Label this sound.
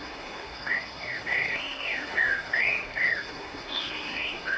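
bird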